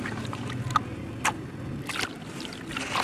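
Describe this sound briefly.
Hands sloshing and squelching through muddy sand-and-water slurry in a plastic tub, with continuous splashing and dripping as wet sand is squeezed and lifted out.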